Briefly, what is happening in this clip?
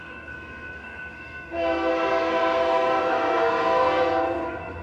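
Diesel freight locomotive's multi-note air horn sounding about six blasts as the train approaches.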